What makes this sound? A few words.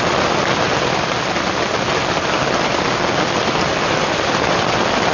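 rain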